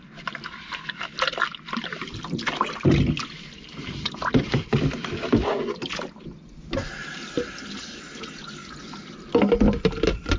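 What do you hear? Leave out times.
Dishes being washed by hand at a kitchen sink.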